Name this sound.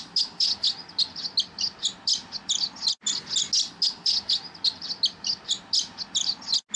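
warthog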